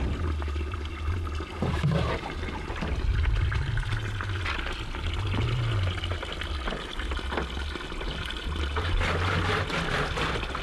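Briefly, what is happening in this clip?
Spring water running and pouring steadily.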